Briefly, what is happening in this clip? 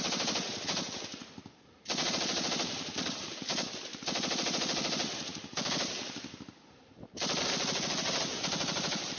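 Belt-fed light machine guns firing fully automatic.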